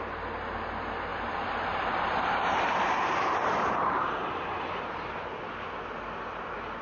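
Steady rolling noise of a passenger train's cars passing at a distance, with a broad whoosh that swells to a peak about three seconds in and fades away by about four and a half seconds.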